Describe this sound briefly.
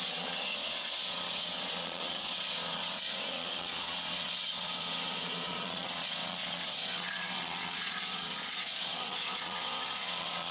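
Backpack brush cutter engine running hard without a break, its pitch rising and falling as the blade cuts through dense ferns and scrub.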